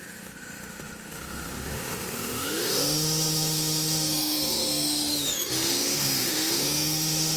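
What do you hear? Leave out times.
Stihl FS131 brushcutter's small 4-MIX engine, fitted with a saw blade.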